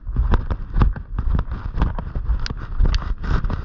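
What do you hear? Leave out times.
Footsteps on a trail of snow and pavement, a steady walking rhythm of short crunching knocks.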